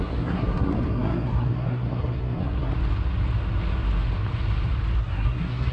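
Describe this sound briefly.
Race car engine running hard at track speed, heard on board with heavy wind rush over the microphone.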